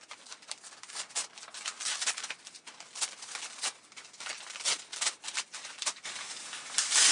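Paper wrapping crinkling and rustling as it is pulled off a plant by hand: a run of quick crackles, with a louder rustle near the end.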